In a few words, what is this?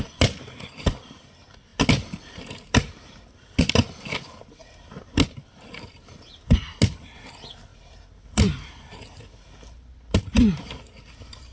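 tool strikes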